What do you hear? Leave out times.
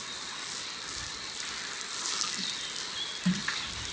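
Water pouring from a plastic watering can's rose onto soil and seedlings, a steady spattering hiss with scattered small ticks.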